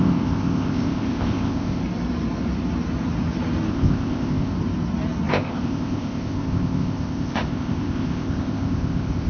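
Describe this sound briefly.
JCB backhoe loader's diesel engine running steadily under load as the backhoe arm digs and swings. A few short, sharp knocks from the bucket and arm come through it.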